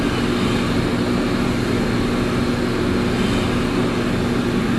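Steady low hum with an even hiss, holding level throughout, from a machine or appliance running in the background; no ticking or clicks stand out.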